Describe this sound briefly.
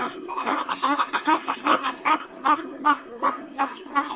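An animal giving a long series of short, pitched calls.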